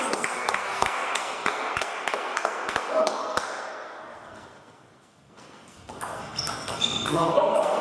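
Table tennis ball clicking off bats and the table, several sharp ticks a second, over voices echoing in a sports hall. The sound fades down a little over four and a half seconds in, then comes back with raised voices near the end.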